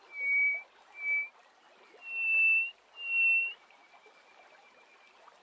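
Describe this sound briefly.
Hoopoe lark singing.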